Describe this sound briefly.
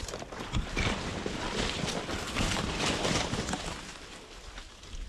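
Footsteps pushing through woodland brush: irregular crunching and snapping of twigs and undergrowth.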